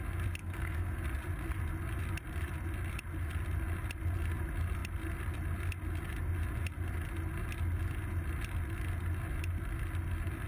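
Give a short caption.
Steady wind buffeting and tyre-on-pavement rumble picked up by a seat-post-mounted GoPro on a moving road bicycle. The rumble is deep and constant, with many small clicks and knocks from road vibration coming through the mount.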